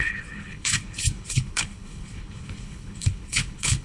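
A deck of oracle cards shuffled by hand: quiet, irregular soft clicks and slaps of cards against each other.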